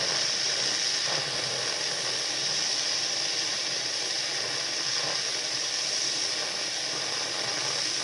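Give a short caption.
Hand-held gas torch burning with a steady hiss as its blue flame heats small wire parts for soldering.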